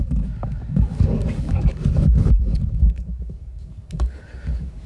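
Handling noise from a clip-on microphone on a clipboard being moved about: a low rumble with scattered clicks and knocks, heaviest in the first three seconds and quieter after that.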